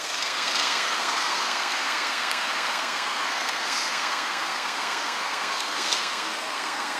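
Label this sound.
tram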